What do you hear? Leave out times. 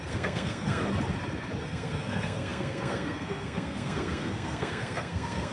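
A long train of alumina hopper wagons rolling past: a steady rumble of steel wheels on rail, with irregular sharp clicks as wheels cross rail joints.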